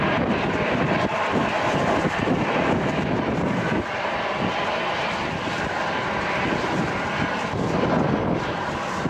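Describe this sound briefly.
Airbus A319 airliner's twin CFM56 turbofan engines running, a steady jet roar with a thin whine over it, as the aircraft lines up and rolls along the runway.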